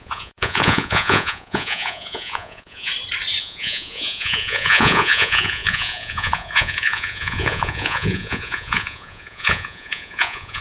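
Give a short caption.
A polishing cloth rubbed quickly back and forth over a hard-plastic model car body with medium-grade polishing compound, a scratchy scrubbing in long spells. A few sharp clicks come in between.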